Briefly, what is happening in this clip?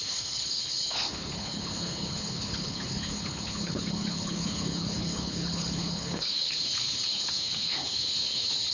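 Steady chorus of insects in the surrounding grass.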